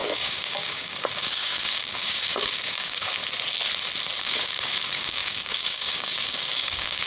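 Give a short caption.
Chopped onions, carrots and green chillies frying in hot oil in a kadai.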